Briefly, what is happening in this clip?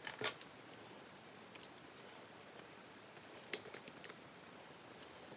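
Irregular light metallic clicks and taps as steel tweezers and fingers work on an Eterna Super Kontiki watch's automatic movement and steel case.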